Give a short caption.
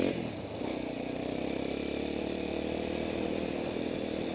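Dirt bike engine running at low speed, ridden through snow, with repeated brief throttle blips that rise and fall in pitch.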